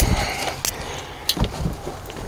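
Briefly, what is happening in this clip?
Small clicks and rattles of parts and screws being handled while a truck cab's interior panels are fitted.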